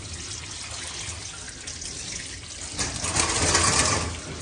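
Water running from a grooming tub's hose sprayer as a wet Yorkie puppy is rinsed; the spray grows louder for about a second and a half near the end.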